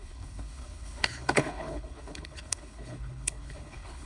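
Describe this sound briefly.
Interior of a moving road vehicle: a steady low rumble from the engine and road. Irregular sharp clicks and rattles run through it.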